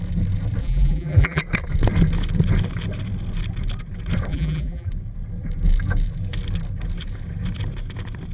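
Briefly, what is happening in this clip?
Heavy wind rumble on a boat-mounted camera's microphone while a Laser dinghy sails through choppy sea, with water slapping and splashing against the hull in irregular sharp hits.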